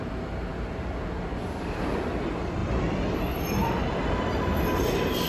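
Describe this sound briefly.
New York City Subway R142A train pulling out of the station and picking up speed.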